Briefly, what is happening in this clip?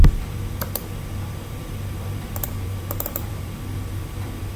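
Computer mouse clicking while files are selected and opened.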